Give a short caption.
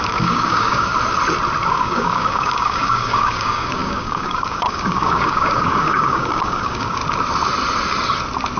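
Underwater sound of a scuba dive.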